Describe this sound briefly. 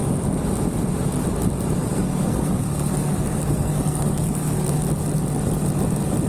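Motorbike engine running steadily while riding at cruising speed, its low drone shifting slightly in pitch a few times, over a continuous rush of wind and road noise.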